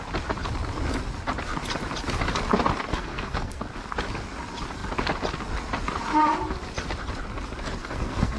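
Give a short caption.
Mountain bike descending a rough trail: tyres rolling over dirt and stones with a constant clatter and rattle of the bike, over a low rumble.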